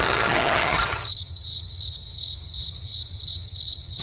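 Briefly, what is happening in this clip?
Steady engine-like running of a miniature tractor.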